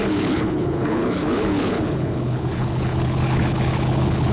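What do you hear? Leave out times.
Drag race car engines idling loudly.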